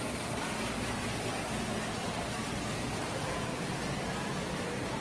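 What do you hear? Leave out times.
A column of water falling from an overhead pipe and splashing into a pool below, a steady, even splashing noise.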